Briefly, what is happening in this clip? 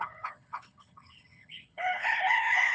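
Caged gamefowl roosters clucking in short calls.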